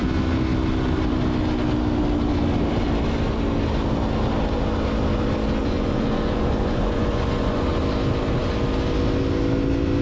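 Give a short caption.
Yamaha R3's parallel-twin engine running under way with a steady engine note.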